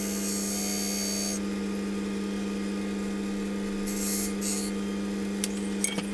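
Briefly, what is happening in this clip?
Wood lathe motor running with a steady hum. A chisel held against the spinning bowl scrapes back hardened white Milliput epoxy putty in several short spells of hissing.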